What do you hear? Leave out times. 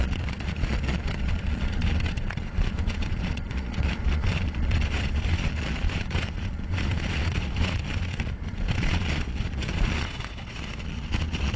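Fiberglass cat-hull bay boat running at speed across choppy water: the steady drone of the outboard motor under the rush of wind on the microphone and water hitting the hull.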